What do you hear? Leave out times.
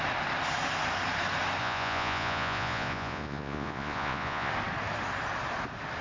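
Road noise from a convoy of heavy lorries: diesel engines and tyre hiss on a dual carriageway.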